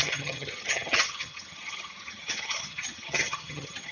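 Electric hand mixer beating buttercream with a little milk just added: a steady whirr with the wet churning of the mix and irregular knocks of the beaters against the bowl.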